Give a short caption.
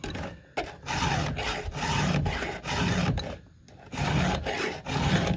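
A 7/32-inch round chainsaw file rasping across the cutting teeth of a Husqvarna 572 XP's chain. It goes in steady push strokes, a few on each tooth.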